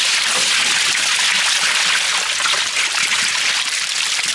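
Water gushing and splashing as a plastic tub of seawater with live fish is tipped out onto a boat deck.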